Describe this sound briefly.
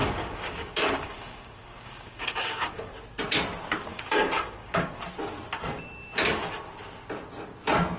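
Scattered clicks, knocks and rattles of hands pulling wire terminals off a clothes dryer's heating-circuit parts and handling the multimeter probes against the sheet-metal cabinet.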